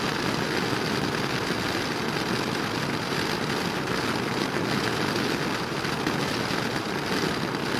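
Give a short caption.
Steady wind and road rush inside a motorcycle helmet at about 120 km/h into a strong headwind, heard through the helmet microphone, with no clear engine note standing out.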